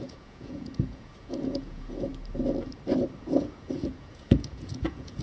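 Hand-handling noise of small steel bicycle-hub parts: soft rubbing and scraping as the outer bearing cone is turned onto the threaded axle of a 1920s NSU hub, with a few small clicks, the sharpest a little over two-thirds of the way through.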